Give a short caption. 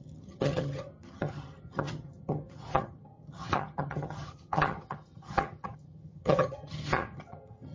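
Kitchen knife chopping on a cutting board.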